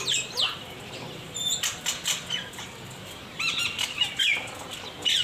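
Birds chirping: short high calls with gaps between them, and a few clicks. The sound cuts off suddenly near the end.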